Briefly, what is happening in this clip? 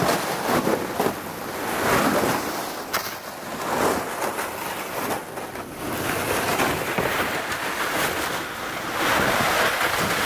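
Loaded plastic gear sled dragged over about six inches of snow and through brush, its hull swishing and scraping, with footsteps crunching in the snow; the rushing noise rises and falls as the haulers pass close by, with a few sharp snaps or knocks.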